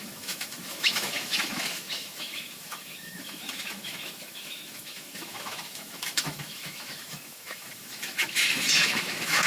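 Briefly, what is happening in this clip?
Pigeons' wings flapping and whooshing in flight.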